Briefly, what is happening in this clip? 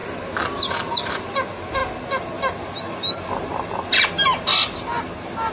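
A myna calling: a varied run of clicks, chatter notes and short whistles.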